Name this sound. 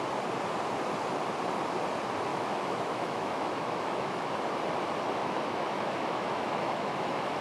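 river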